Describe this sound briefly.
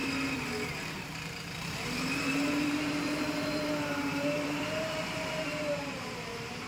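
JCB 3DX backhoe loader's diesel engine working under load while it scoops and carries sand.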